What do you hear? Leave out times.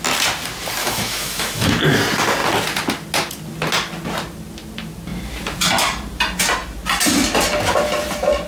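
Irregular knocks, clinks and rustles of household objects being handled and set down, among them paper and a metal lamp shade.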